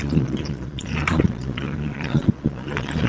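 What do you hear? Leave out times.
Mountain bike descending a packed-dirt trail: tyres rumbling over the ground, with the bike rattling and clacking over bumps.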